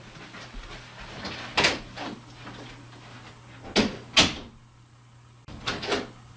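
A person moving about off in the house, with several sharp knocks and clunks of household doors or drawers being handled, the loudest two close together about three and a half seconds in, over a steady low hum.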